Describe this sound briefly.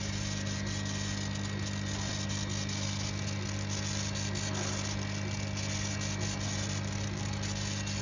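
Laser engraving machine with a rotary attachment running while it engraves a cardboard tube: a steady low hum with a hiss over it.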